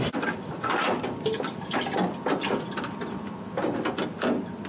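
A few faint knocks and scrapes as a Ford Model T's radiator is handled and worked loose from its mounts.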